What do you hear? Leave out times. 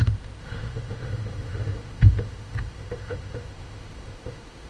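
Low thumps and small clicks of a bow-mounted camera being handled.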